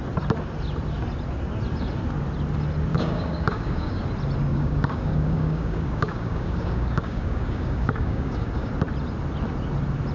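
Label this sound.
basketball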